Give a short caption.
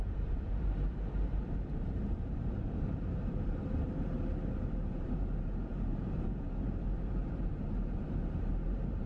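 Steady low rumble of a car's tyres and engine at road speed, heard from inside the cabin.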